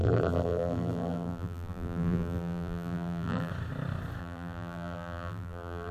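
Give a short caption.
Quad bike (ATV) engine running under the rider.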